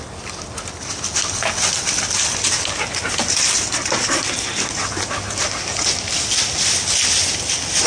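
Dogs panting, a run of short breathy sounds that starts about one and a half seconds in and keeps going, with some scuffling as they move about.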